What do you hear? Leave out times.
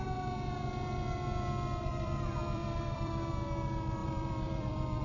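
Fire-truck sirens, several overlapping. Each is wound up again and again in quick rises and falls away slowly in long downward glides, over the low rumble of the trucks' engines.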